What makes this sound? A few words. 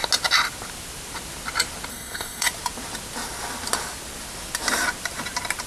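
coin on tin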